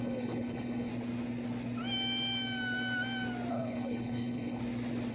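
Cat yowling at a dog: long, drawn-out wavering calls that sag in pitch as they end. One yowl fades out just after the start, a second comes about two seconds in and lasts about two seconds, and a third begins near the end.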